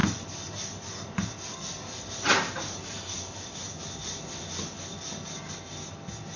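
Wooden rolling pin rolling sugar-filled paratha dough back and forth on a rolling board, a steady rubbing with a few short knocks; the loudest knock comes about two seconds in.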